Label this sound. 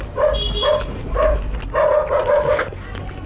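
dog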